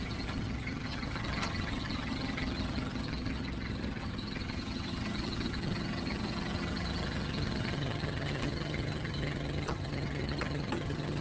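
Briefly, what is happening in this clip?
1987 Land Rover Defender 110's engine idling steadily. A few sharp knocks and clicks sound over it.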